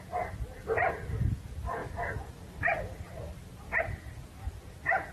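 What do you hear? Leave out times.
A dog barking repeatedly, faint short barks.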